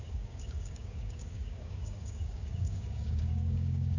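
Low wind rumble with faint, sparse high ticks or chirps, then a steady low engine drone that comes in about three seconds in.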